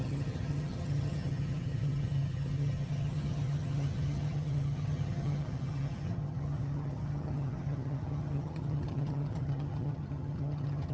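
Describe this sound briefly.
1950s Chevrolet Cameo pickup's engine running as the truck is driven, first heard from outside as it goes past.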